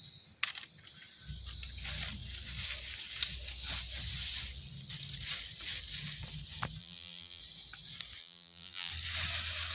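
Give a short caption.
Steady high-pitched drone of insects in the garden.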